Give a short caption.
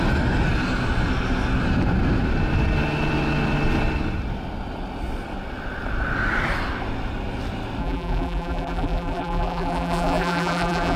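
Honda Ruckus scooter's engine running steadily while riding on the road, its note shifting in pitch a few times, with wind rushing over the microphone.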